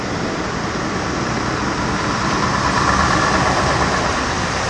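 Scania V8 truck engine pulling a semi-trailer slowly toward and past, growing louder to a peak about three seconds in, then beginning to fade.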